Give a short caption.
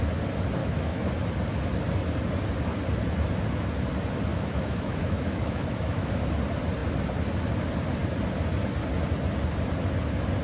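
Small waterfall on a mountain stream, water rushing steadily over a rock ledge into a pool below.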